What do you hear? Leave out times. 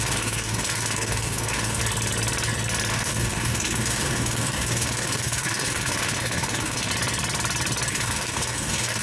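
Borewell drilling rig running at full work: its diesel engine drones steadily.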